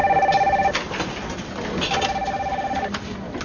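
Office telephones ringing in trilling bursts of about a second each: one at the start, another about one and a half seconds in, and a third starting near the end.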